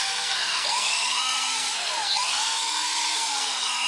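Electric drill with a small bit boring into solid bronze, its motor running continuously. The whine's pitch dips and recovers twice as the bit bogs down in the hard metal.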